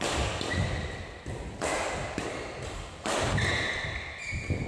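Badminton rackets striking a shuttlecock in a rally: three sharp hits about a second and a half apart, echoing in a large hall, with short squeaks of court shoes between them.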